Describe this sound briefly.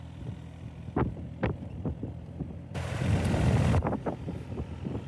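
Grillo FD13.09 4WD ride-on mower's engine running at a low, steady throb as the machine drives slowly, with scattered light knocks and clicks.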